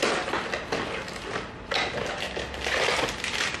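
Plastic wrapping and box packaging rustling and crinkling as ink cassettes for a Canon Selphy photo printer are taken out of their box, with a few sharper crackles, the loudest about two seconds in.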